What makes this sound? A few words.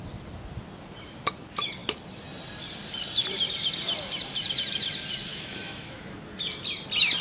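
bird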